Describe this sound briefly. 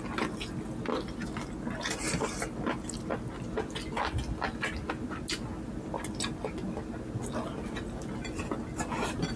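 Close-miked eating by two people: wet chewing, lip smacks and small mouth clicks as they eat creamy chicken pastel and rice by hand.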